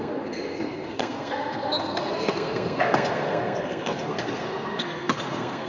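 Badminton rally in a large hall: a string of sharp racket hits on the shuttlecock at irregular intervals, echoing, with a few high shoe squeaks on the wooden court about two seconds in and a low background murmur of voices.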